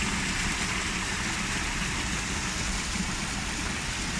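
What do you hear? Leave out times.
Steady rainfall on foliage, stones and paving, an even hiss.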